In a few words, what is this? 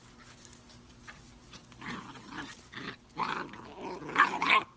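puppy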